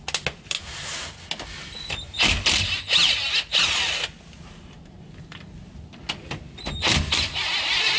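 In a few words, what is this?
power tool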